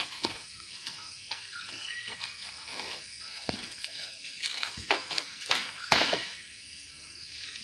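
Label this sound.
footsteps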